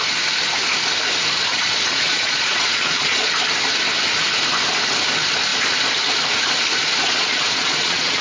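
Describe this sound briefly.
Shower spray running steadily onto a man in a shower cubicle.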